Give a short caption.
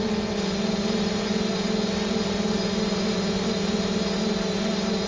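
3DR Solo quadcopter's motors and propellers humming at a steady pitch, picked up by the GoPro it carries.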